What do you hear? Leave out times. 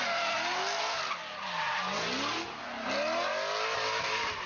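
Lexus IS300 drift car sliding sideways, its engine revving up and down over and over as the throttle is worked, with tyres skidding and squealing through the drift.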